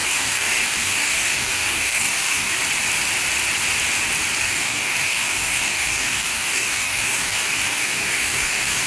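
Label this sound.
rain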